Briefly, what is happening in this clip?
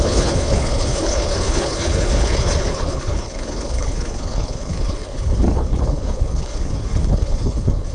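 Motorcycle engine running while riding, under heavy wind buffeting on the microphone.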